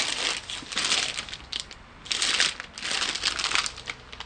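Packaging crinkling and rustling in irregular bursts as the parts of an inflatable belly boat are unwrapped and handled.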